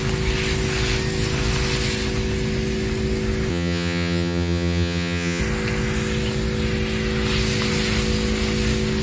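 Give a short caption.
Motorised high-pressure sprayer running steadily, its engine giving a constant hum, while the spray gun hisses and the hiss grows louder for stretches.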